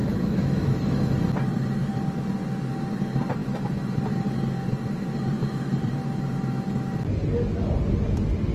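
Steady, loud rumble of a commercial gas wok range and kitchen ventilation running, with a metal ladle now and then knocking against the steel wok.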